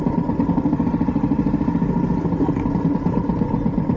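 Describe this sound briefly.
Motorbike engine running steadily at low speed, a fast even pulse, while the bike is ridden slowly.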